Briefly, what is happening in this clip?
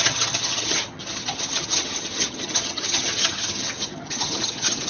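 Aluminium foil crinkling and crackling as it is folded and crimped by hand to cover a dish.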